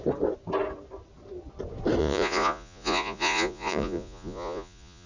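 Socket wrench and extension scraping and clinking against the generator's sheet-metal housing while the fan-shroud bolts are worked loose. A run of sharp, irregular clicks comes in the middle.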